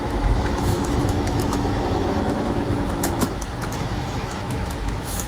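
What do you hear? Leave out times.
Light typing and clicking on a PowerBook G4's built-in keyboard and trackpad button, a loose scatter of faint key taps.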